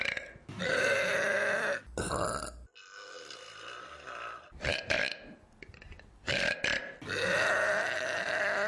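Several women burping one after another, loud and pitched, with abrupt cuts between them; two of the burps are long and drawn out, over a second each, with shorter ones in between.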